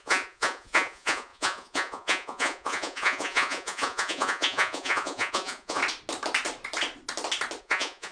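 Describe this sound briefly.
Alto saxophone played by its keys alone.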